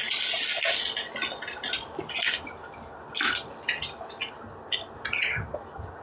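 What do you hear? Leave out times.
Close-miked sounds of eating beef rib meat grilled on an iron griddle: many sharp clicks and wet chewing and mouth sounds.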